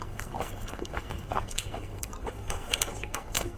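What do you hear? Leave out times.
Crackling and snapping of a large prawn's shell and head being pulled apart by gloved hands, heard close up as a rapid run of short, sharp cracks.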